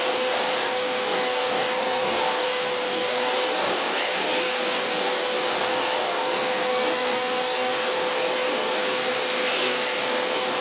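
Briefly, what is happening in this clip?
MasterCraft ski boat's inboard engine running at a steady towing speed, a constant hum under the rush of wake water and wind.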